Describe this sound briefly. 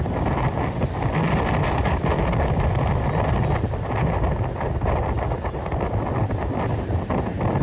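Busy city street traffic passing, with wind buffeting the microphone.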